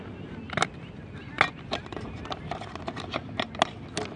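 Small yellow plastic hand-mirror frame being pried off its glass by hand, its snap-fit clips letting go in a series of sharp plastic clicks and snaps, the sharpest about one and a half seconds in.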